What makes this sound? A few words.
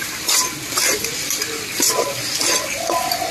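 spatula and wok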